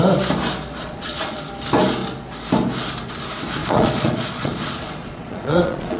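Hand rubbing and scraping damp sand-and-cement screed mortar along a guide rail, in a series of gritty strokes.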